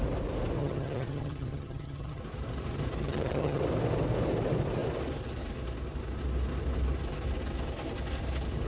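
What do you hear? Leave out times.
PDQ Tandem SurfLine automatic car wash spraying water and foam onto the car, heard from inside the cabin as a rushing drumming on the glass and body over a steady low hum.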